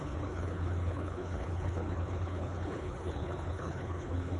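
Steady low machine drone of a food truck's running equipment, a constant deep hum under an even noise.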